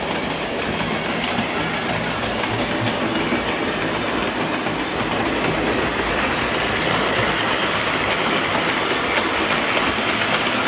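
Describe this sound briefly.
Several Märklin H0 model trains running on pressed-steel M-track.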